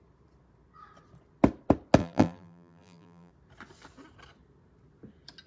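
Four sharp knocks in quick succession, about a quarter second apart, as a clear plastic trading-card stand is tapped on the tabletop while a card is set in it, followed by softer handling noise.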